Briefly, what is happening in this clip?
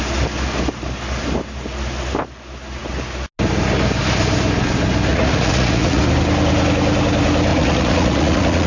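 MerCruiser 8.2-litre big-block V8 with Corsa exhaust pushing a Sea Ray 250 SLX runabout through a take-off.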